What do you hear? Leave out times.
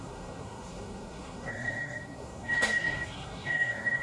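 Tram's door-closing warning.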